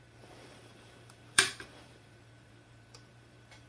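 A single sharp metallic click from the AR-15's trigger and hammer mechanism about one and a half seconds in, with a faint second click just after it. The mechanism is being worked while its trigger pull weight is measured with a gauge.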